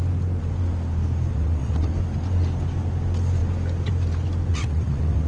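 A boat's engine running steadily at idle, a low even hum. There is a single short click about four and a half seconds in.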